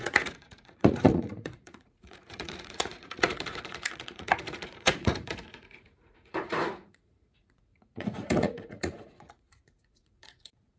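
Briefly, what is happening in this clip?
Funko Pop cardboard window box and its clear plastic insert being opened and handled.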